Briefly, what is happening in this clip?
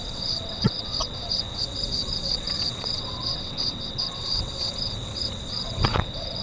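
Steady insect chorus.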